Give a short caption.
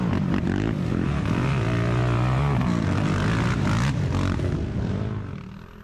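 Racing ATVs passing one after another, three in all, each engine revving up and down with the throttle through a turn. The sound swells in as each quad nears and fades before the next one arrives.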